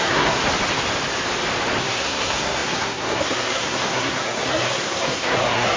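Belt sander running, with a welded metal box pressed against the abrasive belt: a steady hiss of sanding as excess cured powder-coat filler is ground flat over filled dents. The noise dips briefly twice, about three and five seconds in.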